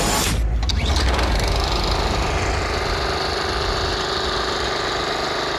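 Small lawn mower engine coming in about half a second in and then running steadily and loudly.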